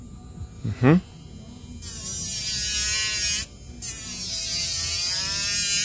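Electric nail drill with a filing bit grinding down the length of a long gel nail: a motor whine that wavers in pitch as the bit presses on the nail, starting about two seconds in and breaking off briefly twice. A short thump a little under a second in.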